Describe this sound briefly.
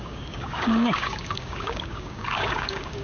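Shallow muddy water splashing and sloshing as hands grope through it and legs wade in it, in about five separate short splashes.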